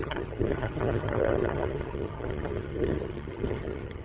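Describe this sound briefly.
Low rumbling handling and wind noise on a rifle-mounted camera's microphone as the rifle is carried along, with faint rustling of clothing and foliage.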